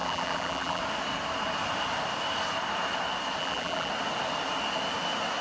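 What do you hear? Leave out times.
Boeing 777-200 twin turbofan jet engines at takeoff thrust during the takeoff roll and liftoff.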